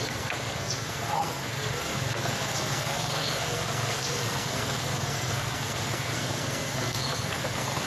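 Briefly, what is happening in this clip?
Steady outdoor background noise with a low hum, and scattered faint short high ticks.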